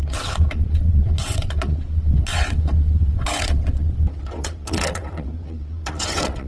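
Ratchet wrench with an extension tightening a pickup taillight's mounting bolt, its pawl clicking in short runs about once a second as the handle swings back. A low rumble sits under the first half and stops about four seconds in.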